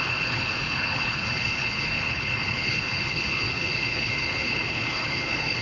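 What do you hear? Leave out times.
B-1B Lancer's four General Electric F101 turbofan jet engines running as the bomber rolls along the runway.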